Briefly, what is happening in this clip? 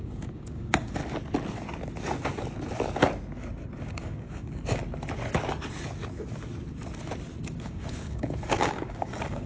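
Cardboard shipping box being opened by hand: packing tape torn and the flaps bent back and scraped, making irregular rustles, crinkles and sharp clicks.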